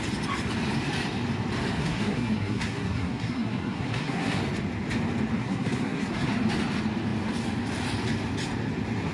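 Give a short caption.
Container freight train wagons rolling past at close range: a steady low rumble of steel wheels on rail, with repeated clicks as the wheels pass over the track.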